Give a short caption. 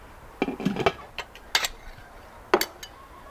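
Cookware and dishes being set down on a table: a pot and its metal lid, an enamel bowl with a spoon, and an aluminium colander with a slotted spoon, giving a string of separate knocks and clinks.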